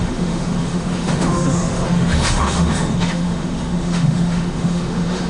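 Inside a GTL8 articulated tram: a steady electrical hum with background rumble, broken by a few short knocks and clatters, the loudest a little over halfway through.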